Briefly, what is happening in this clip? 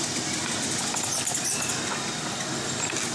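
Ruby-throated hummingbirds at a feeder giving rapid, high-pitched chipping and twittering calls in several short clusters, over faint outdoor background.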